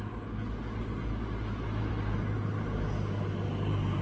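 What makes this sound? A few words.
rumble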